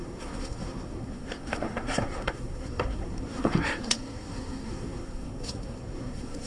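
Small electric water pump humming steadily as it agitates the plating electrolyte, with scattered light clicks and knocks of parts being handled, the loudest about three and a half seconds in.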